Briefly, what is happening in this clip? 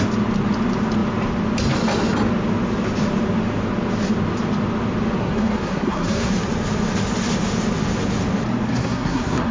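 Steady low hum of kitchen equipment, with scattered light clicks and knocks of hands working at a stainless steel glazing station and wire cooling rack.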